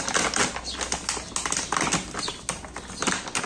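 Irregular clicks and light knocks of kitchen containers and utensils being handled, several a second, while flour is set out for roti dough.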